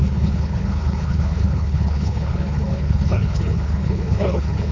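A Corvette Z06 and a Fox-body Mustang idling side by side at the start line, a steady low engine sound with no revving. Faint voices of onlookers come through about midway.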